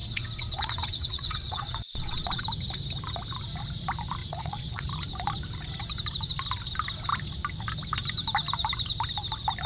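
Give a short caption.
Water from a small 5 V solar fountain pump's jet splashing and trickling back onto the pond surface, a steady patter of droplets.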